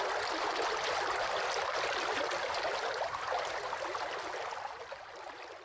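Flowing water, a steady splashing rush that fades away near the end.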